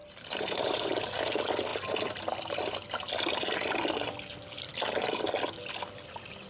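Running water splashing and gurgling as squid are rinsed by hand in a basin; it starts about half a second in and carries on steadily.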